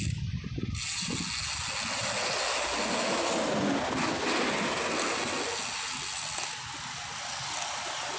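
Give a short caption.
Wind rushing over a handlebar-mounted phone's microphone while cycling in street traffic.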